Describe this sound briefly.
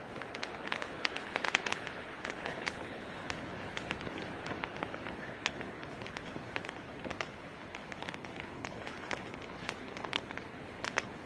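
Wood campfire crackling, with many sharp, irregular pops and snaps over a steady hiss.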